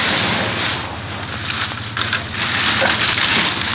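Plastic trash bags and rubbish rustling as they are handled, over a steady rushing background noise, with a few faint clicks.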